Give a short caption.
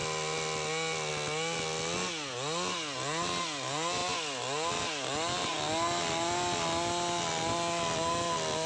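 Stihl MS382 two-stroke chainsaw running under load as it rips lengthwise through gmelina (white teak) wood.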